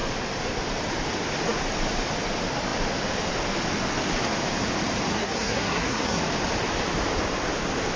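Mountain river rushing over rapids close by: a steady, unbroken noise of white water.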